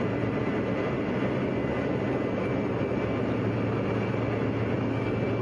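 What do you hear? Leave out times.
Steady in-flight cabin noise of a passenger airplane: an even rush of airflow and engine drone with a low hum underneath.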